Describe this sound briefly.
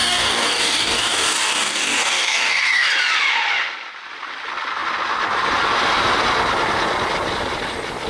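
Align T-Rex 450 Pro electric RC helicopter hovering with a steady whine from its brushless motor and rotor.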